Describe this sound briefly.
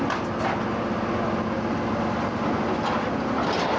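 Heavy machinery running with a steady hum while an excavator's grapple handles scrap metal. Loose steel scraps clank and rattle, with sharp metallic knocks throughout.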